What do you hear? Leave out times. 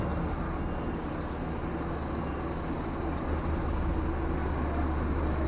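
Scania truck's diesel engine running at low revs, a steady deep drone, while the truck and trailer maneuver slowly.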